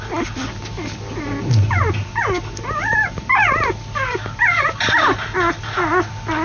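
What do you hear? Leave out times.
Five-day-old Labrador retriever puppies whimpering and squeaking.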